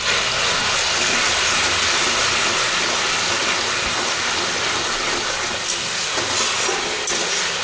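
Ginger-onion-garlic paste with turmeric sizzling in hot oil in a metal kadai, a steady frying hiss. A few sharp taps of the metal spatula against the pan near the end.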